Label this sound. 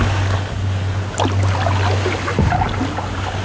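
canoe paddle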